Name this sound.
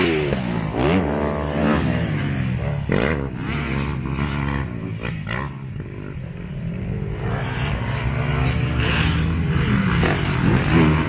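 motorcycle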